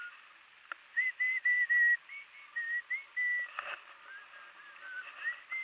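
A flight variometer beeping: from about half a second in, runs of short beeps near one pitch that steps up and down, dropping lower past the middle and rising again near the end. A vario's beeps signal that the glider is climbing in lift. A few faint clicks are heard as well.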